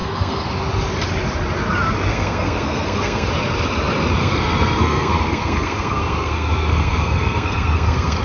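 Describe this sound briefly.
Steady highway traffic noise from passing vehicles.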